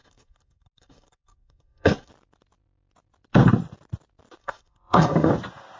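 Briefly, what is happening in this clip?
Wooden 2x4 boards clattering as they are tossed onto a lumber pile: a series of separate knocks and clunks.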